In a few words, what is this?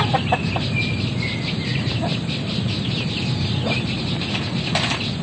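rooster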